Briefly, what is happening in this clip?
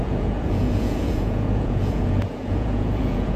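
Inside the carriage of a Queensland Rail electric multiple unit running along the line: a steady low rumble and hum from the motors and wheels on the rails.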